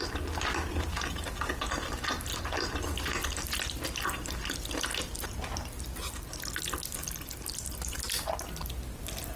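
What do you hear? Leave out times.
Close-miked eating: wet chewing with many small mouth clicks as beef rib meat is chewed.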